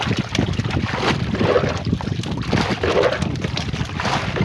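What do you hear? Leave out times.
Water splashing and sloshing around a bamboo-pole fish trap being worked over the side of a wooden canoe, with small knocks against the hull.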